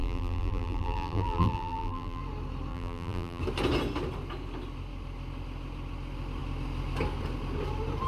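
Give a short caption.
Side-loading garbage truck's diesel engine running as the truck creeps between kerbside bins.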